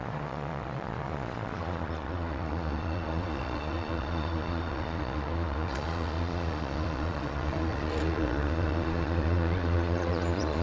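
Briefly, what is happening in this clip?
Diesel locomotive engines running with a steady low drone.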